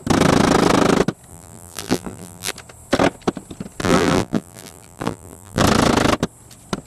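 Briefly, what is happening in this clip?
Hand-tool work on a truck door: scraping and clicking.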